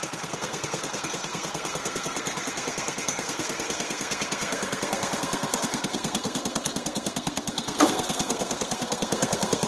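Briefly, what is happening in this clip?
Wheel Horse garden tractor engine running steadily on a newly fitted carburetor, with an even, rapid beat.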